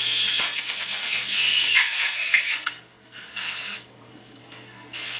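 Small toy remote-control helicopter's electric motor and rotor whirring, a high whine that rises and falls over a hiss for about three seconds, then two shorter bursts later on.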